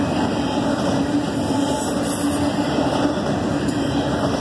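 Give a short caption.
Double-stack intermodal container cars rolling past on the track: a steady rolling noise of steel wheels on rail.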